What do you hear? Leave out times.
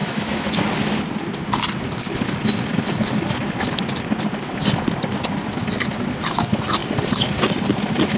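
Eating sounds: chewing and biting into batter-fried chicken feet, with scattered crisp crunches and small clicks.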